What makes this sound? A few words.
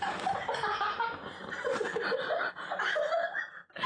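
laughter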